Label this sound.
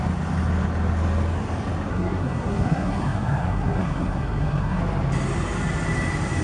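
road roller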